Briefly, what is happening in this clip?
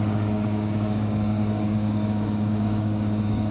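Honda 9.9 hp four-stroke outboard motor running steadily at a constant speed in a water-filled test tank, being broken in.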